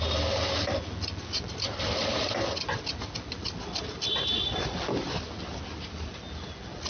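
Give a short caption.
Scissors snipping through fabric as the excess seam margin is trimmed close to a line of stitching. The snips are faint and irregular, with soft cloth rustling between them.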